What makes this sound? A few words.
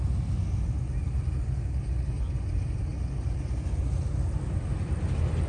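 car engine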